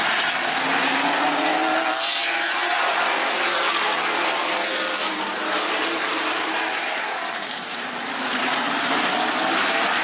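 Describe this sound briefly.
A pack of sportsman stock cars racing around an oval track, their engines rising and falling in pitch as they pass.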